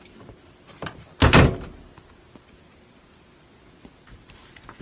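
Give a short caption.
Maytag front-load washer door being handled and pushed shut: a handful of separate thumps and knocks.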